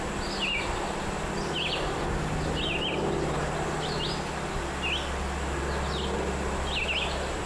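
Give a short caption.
Small songbirds chirping.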